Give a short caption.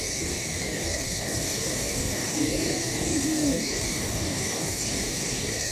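Rainforest ambience: insects stridulating in a constant high-pitched chorus.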